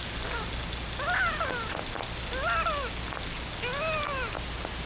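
Three-week-old kitten mewing about four times, each mew a short call that rises and falls in pitch, with a few sharp clicks between the calls.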